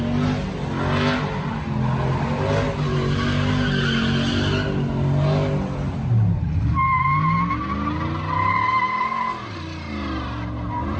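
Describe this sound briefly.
Pickup truck engines held at high revs during burnouts, with rising and falling revving and rear tires squealing as they spin on the pavement.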